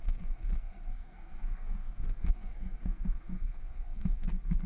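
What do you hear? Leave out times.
Bicycle rolling over a rough gravel trail: a steady low rumble of wind and trail vibration.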